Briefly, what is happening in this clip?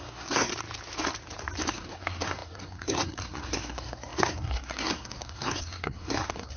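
Footsteps crunching through grass and leaf litter.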